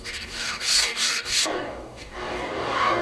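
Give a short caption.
Roller bearings of a CNC plasma table's gantry carriage being rolled back and forth by hand along a steel rail, a rough rubbing rasp in several strokes. The rail surface is unmachined mill scale rather than a machined track.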